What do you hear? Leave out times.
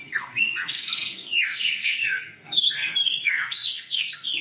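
Chopi blackbirds (pássaro-preto) singing.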